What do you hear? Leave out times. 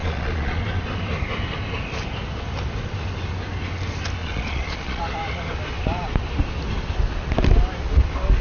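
LNER A4 class 4-6-2 steam locomotive No. 60009 drawing its train slowly in: a steady low rumble.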